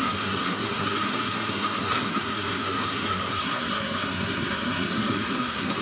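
Steady mechanical hum with a thin, constant whine in a tower crane's operator cab, with a short click about a third of half a second in.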